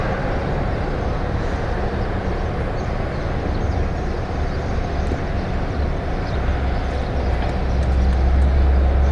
Ta'Zuta quarry, Dingli, Siġġiewi, Malta - quarry ambience
Ta'Zuta quarry, operates a ready mixed concrete batching plant and a hot asphalt batching plant, ambience from above
(SD702, DPA4060)